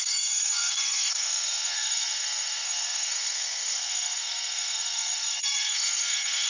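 Table saw ripping a full sheet of 1/2-inch maple veneer plywood, a steady high cutting noise with a brief dip near the end.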